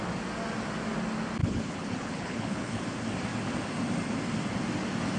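Steady rumble of an electric commuter train (KRL Commuterline) approaching the platform, growing slightly louder toward the end, with a single short knock about one and a half seconds in.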